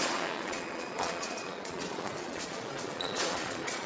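Women's foil bout: blades clicking together and fencers' feet stamping on the piste, echoing in a large hall, with a loud burst right at the start and a few brief thin high tones.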